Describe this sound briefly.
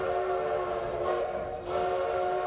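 Narrow-gauge passenger coaches rolling slowly past with clicks and knocks from the wheels.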